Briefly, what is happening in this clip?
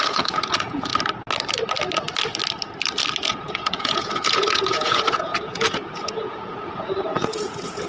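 Plastic and foil sweet wrappers crinkling and crackling as they are handled and unwrapped close to the microphone.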